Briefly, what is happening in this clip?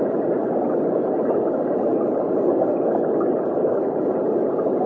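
Steady underwater water noise of an aquarium tank.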